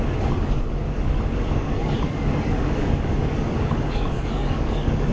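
New York City subway 2 train heard from inside the car as it runs along the elevated line: a steady low rumble, with a few faint clicks from the wheels.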